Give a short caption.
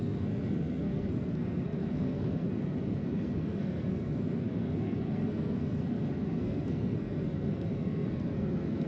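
Cabin noise of a Boeing 737-800 heard from a window seat over the wing during take-off and initial climb: the steady roar of the engines and rushing air.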